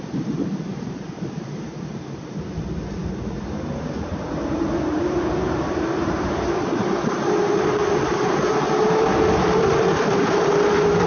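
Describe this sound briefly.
EP07 electric locomotive starting away with a passenger train: a whine that rises slowly in pitch as it gathers speed, growing louder as the locomotive comes past close by.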